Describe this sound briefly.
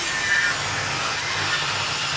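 Table saw ripping a wooden board along the fence, the blade cutting with a steady noise.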